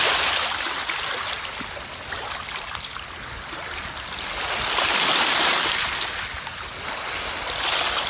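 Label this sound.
waves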